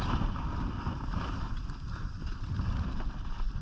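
Wind buffeting a GoPro microphone, a steady low rumble with a lighter hiss above it.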